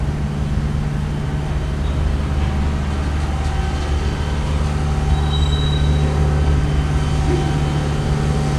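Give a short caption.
Freight train cars (tank cars, boxcars and gondolas) rolling past on the rails: a steady low rumble of wheels on track.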